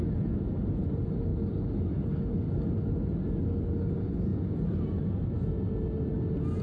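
Steady cabin noise inside an Airbus A320 airliner on approach: loud rushing air and engine drone with a faint steady hum, heard from a window seat over the wing.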